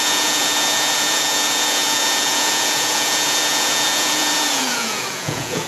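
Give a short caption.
Shop vacuum running steadily.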